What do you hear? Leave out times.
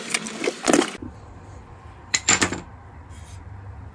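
Scattered knocks and clicks of a wooden block and tools being handled on a workbench.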